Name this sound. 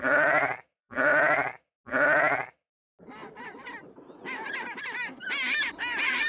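animal calls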